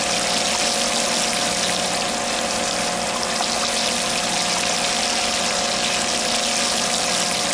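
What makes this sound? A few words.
water pump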